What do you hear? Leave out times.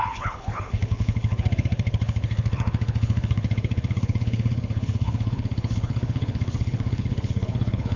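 An engine running steadily at an even speed with a fast, regular pulsing beat.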